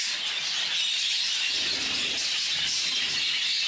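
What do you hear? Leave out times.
Many exhibition budgerigars chattering and warbling at once in a bird room, a steady, high-pitched wash of sound.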